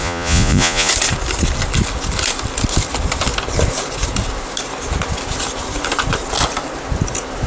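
Small cardboard product box being handled and opened and a bottle opener slid out of it: irregular rustling, scraping and light clicks, with a few sharper clicks about one, three and a half and six and a half seconds in.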